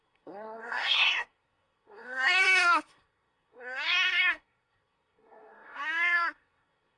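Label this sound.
cat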